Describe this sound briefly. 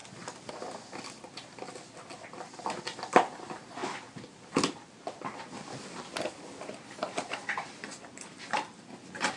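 A basset hound gnawing a rawhide chew bone: irregular wet crunches and bites, with a few sharper cracks.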